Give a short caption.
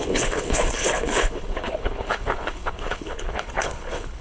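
Close-miked chewing and biting of spicy tuna and flying-fish-roe bibimbap, a dense run of small wet clicks and smacks, with a metal spoon scraping and scooping in a stainless steel bowl.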